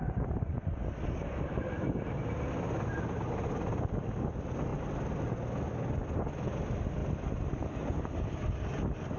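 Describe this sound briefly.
Go-kart engine running at racing speed, heard onboard under heavy wind buffeting on the microphone, its faint note rising and falling gently through the corners.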